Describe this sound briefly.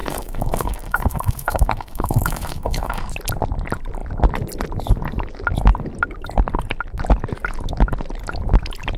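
Slime being squished and kneaded close to the microphone: a continuous run of wet squelches with many small irregular pops and clicks.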